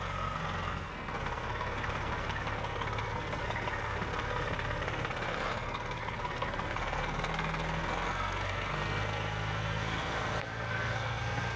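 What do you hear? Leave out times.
Detroit Diesel Series 60 12.7-litre six-cylinder diesel in a 1999 Freightliner Century Class semi truck running.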